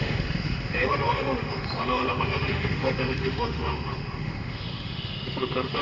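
A man speaking into a microphone, with a steady low engine rumble of road traffic underneath.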